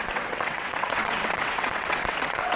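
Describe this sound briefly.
An audience applauding in a long, steady round of clapping.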